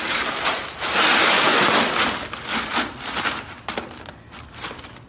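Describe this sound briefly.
Ice cubes clattering and crunching against each other and the plastic tub as a husky rolls and wriggles in them, in repeated bursts.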